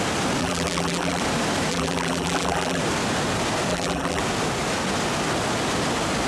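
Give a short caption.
Loud, steady rush of whitewater from a river in spate running over rapids and falls.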